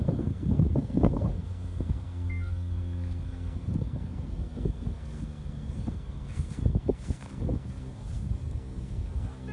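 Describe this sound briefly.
Saturn sedan's engine running hard and revving up and down as it drives at a jump.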